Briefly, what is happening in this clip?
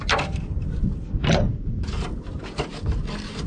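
A wooden stick scraping and knocking against a pickup's metal underbody as dry grass lodged there is raked out, in a string of irregular scratches and clicks.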